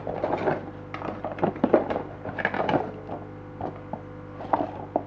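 Handling noise from unpacking a small hang-on-back aquarium filter: cardboard box and plastic parts rustling and clattering as the filter unit and its power cord are lifted out, with a sharp knock near the end.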